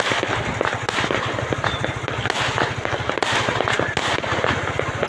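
Fireworks going off: a dense, irregular string of sharp bangs and crackling pops, several a second, without a break.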